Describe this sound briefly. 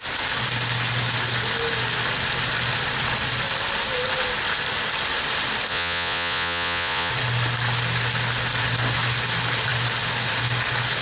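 Pork belly slices sizzling in oil on a round nonstick griddle pan over a gas stove, a steady frying hiss.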